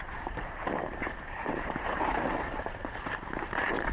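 Ice skate blades scraping and cutting on rough outdoor ice in an uneven run of strokes, with a low wind rumble on the microphone near the end.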